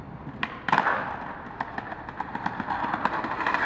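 Skateboard wheels rolling over stone paving: a knock about a second in, then a rumble with quick clicks as the wheels cross the joints, growing louder.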